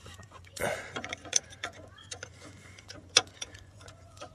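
Scattered metallic clicks and ticks of a spanner working a brake line fitting on an ABS pump, with one sharp click about three and a half seconds in.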